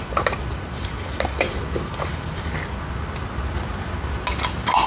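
A few light clicks and taps of a Comandante C40 hand coffee grinder being assembled: its glass catch jar is screwed onto the wooden body and its steel crank handle is brought up to fit on top. The loudest click comes near the end.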